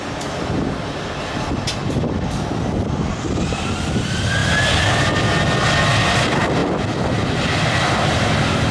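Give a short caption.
Boeing 737-800's CFM56-7B turbofan engines spooling up for takeoff.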